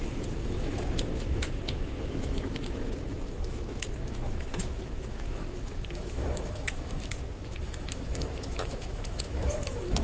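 Kittens eating mushy food from a plate: faint, irregular little clicks and smacks of lapping and chewing.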